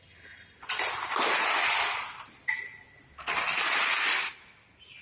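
Hook-and-loop straps on a spine board and head immobiliser being ripped open three times: a long rip about half a second in, a shorter one in the middle and a fainter one near the end. A few light clicks come between them.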